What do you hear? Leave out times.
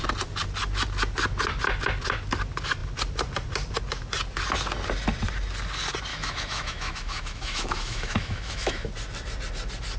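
Round ink blending tool rubbed over paper edges in quick, short, scratchy strokes, inking the edges of patterned cardstock.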